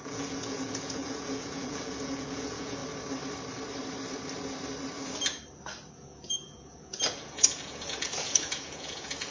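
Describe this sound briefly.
SIEG SC4 bench lathe running at low speed, around 100 rpm, single-point cutting an M10 x 1.5 thread in steel.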